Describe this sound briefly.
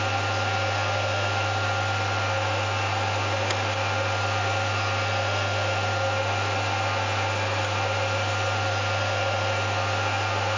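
Schaublin 102 lathe running steadily, spinning a wheel cutter that cuts teeth in a brass clock wheel: an even motor hum with a steady higher whine and a couple of faint ticks.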